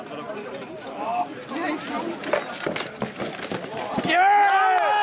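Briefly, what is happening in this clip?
Sharp clanks of steel swords striking plate armour in a run of quick blows during an armoured knight fight, over spectators' chatter.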